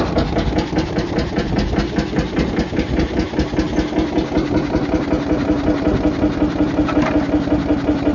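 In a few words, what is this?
hot bulb engine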